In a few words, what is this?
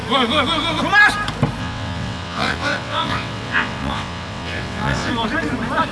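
football match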